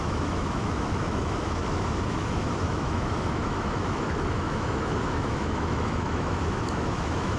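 Steady rush of river water pouring over a low weir and through rocky shallows.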